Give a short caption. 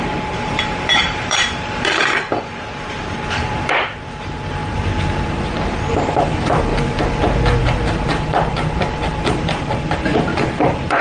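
Kitchen knife knocking on a wooden chopping board as garlic cloves are crushed and chopped.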